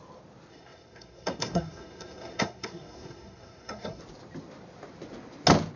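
Footsteps and handling knocks at an interior door, then the door shutting with a thump near the end.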